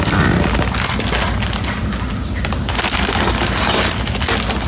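Plastic bags crinkling and rustling as they are handled: clear plastic bags of pins and a plastic shopping bag, in quiet, irregular rustles.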